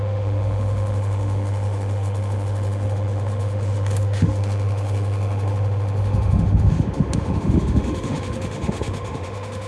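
Pencil scratching on sketchbook paper as colour is shaded in, in a run of strokes a little past the middle that is the loudest part, over a steady low hum.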